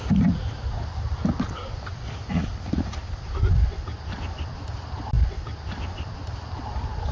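Wind rumbling on the microphone, with a few dull thumps on dirt; the loudest comes about half a second in.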